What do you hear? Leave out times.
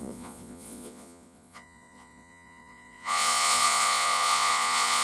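Small electric lift motor and gearing of a converted AMEWI RC forklift, moving the forks with a model boat hull on them.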